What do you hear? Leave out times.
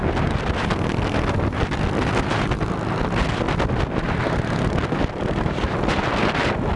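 Heavy wind buffeting the microphone of a motorcycle at speed, over engine and road noise.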